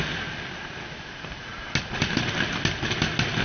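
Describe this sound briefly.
Fireworks exploding in clusters of sharp bangs and crackles, three volleys in a row.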